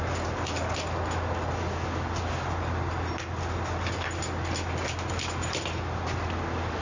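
Rolling pizza cutter wheel slicing through a crisp pizza crust on a metal pizza tray: irregular crunches and small metallic clicks of the wheel against the tray, over a steady low hum.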